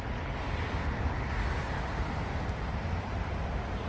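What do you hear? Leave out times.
Steady outdoor noise of wind on the microphone over traffic, a constant low rumble with no distinct events.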